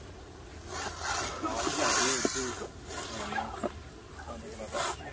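Water hissing from a garden hose spray nozzle onto a man's head and hands as pepper spray is rinsed off his face. The hiss swells about half a second in and runs for about two seconds, with a shorter burst near the end, and there are short vocal sounds from him.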